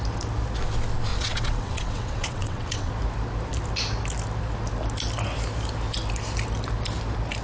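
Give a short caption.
Close-miked chewing and biting of spicy stir-fried pig intestines and rice, with many small wet mouth and chopstick clicks, over a steady low hum.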